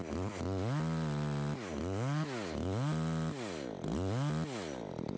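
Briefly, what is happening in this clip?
Two-stroke top-handle chainsaw revved up and down in repeated bursts and held at full throttle while cutting through the Sitka spruce stem.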